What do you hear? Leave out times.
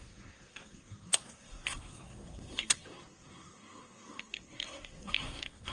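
A few sharp clicks and knocks from a baitcasting rod and reel being handled in a wooden canoe.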